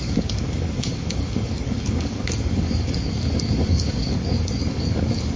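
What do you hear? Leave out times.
Wood fire of split kindling and logs burning.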